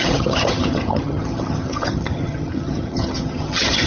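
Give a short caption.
Poodles nosing and shuffling around a hand held close by: faint rustling and soft clicks.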